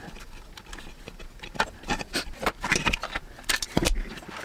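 Irregular plastic clicks, taps and rattles as a remote-controlled plug socket's housing and its wires are handled and fitted, with a sharper knock about four seconds in.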